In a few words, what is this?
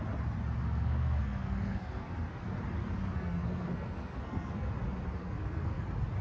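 road traffic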